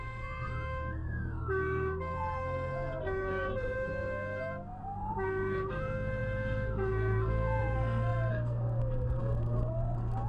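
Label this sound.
siren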